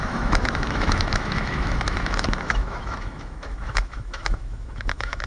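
Alpine coaster sled running on its steel tube rails: a steady rolling rumble with sharp clicks and rattles. The rumble dies down about halfway through as the sled reaches a slow-down sign, leaving mostly the clicks and rattles.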